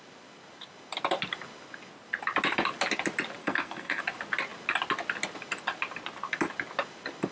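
Typing on a computer keyboard: a few keystrokes about a second in, then a brisk, steady run of keystrokes lasting about five seconds.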